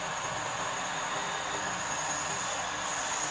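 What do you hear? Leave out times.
Wood lathe running steadily with a steady high whine, as a turning chisel cuts the spinning wooden spindle.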